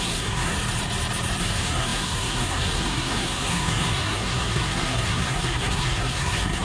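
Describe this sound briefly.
Steady, loud scraping and rushing of an upturned car bonnet being dragged along asphalt on a tow strap as a sled, mixed with the towing VW Lupo's engine running and its road noise.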